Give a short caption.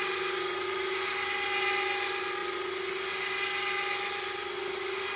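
Battery-powered Harbor Freight 2,500 lb electric ATV winch paying out its wire rope to lower a kayak down poles from a truck roof.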